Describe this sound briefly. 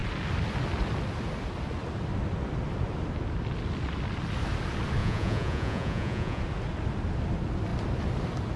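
Ocean surf washing in on a pebble beach, with wind buffeting the microphone as a steady low rumble.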